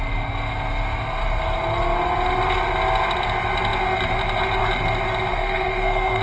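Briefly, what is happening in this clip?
Ferrari 458 Challenge's 4.5-litre V8 heard from inside the cockpit at speed, its pitch rising and falling as it accelerates, shifts and slows for corners.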